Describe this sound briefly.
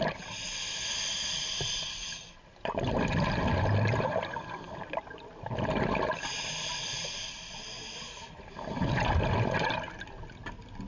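Scuba diver breathing through a regulator underwater.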